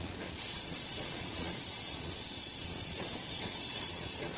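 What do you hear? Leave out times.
Freight train of open gondola wagons rolling past close by: a steady rush and rattle of wheels on the rails, with a high hiss and thin high wheel squeals now and then.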